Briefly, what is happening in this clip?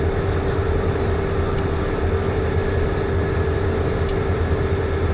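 Lake freighter Kaye E. Barker's engines running as it passes: a steady low drone with a constant hum tone and fainter higher tones, and a few faint clicks.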